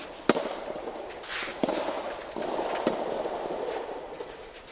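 Soft tennis rally: a soft rubber ball struck by rackets three times, sharp hits about 1.3 seconds apart, over steady background noise.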